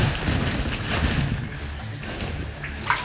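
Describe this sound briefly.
People crawling on hands and knees in rubber boots over a wet, gravelly mine floor: irregular scuffs, crunches and splashes.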